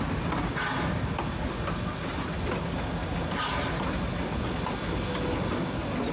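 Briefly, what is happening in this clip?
Steam locomotive and its train running along the track, heard from on board.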